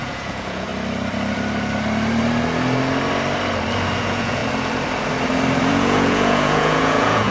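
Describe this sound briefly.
BMW R1200GS Adventure motorcycle's boxer-twin engine running on a mountain road, its revs rising and falling with throttle and gear changes.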